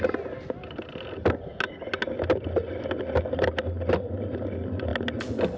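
Mountain bike being ridden over a rough dirt trail: steady tyre rumble with irregular clicks and knocks as the bike rattles over the bumps.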